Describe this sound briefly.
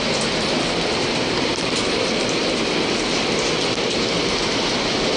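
Steady rain falling on a concrete rooftop and balcony, with a few sharper drop ticks here and there.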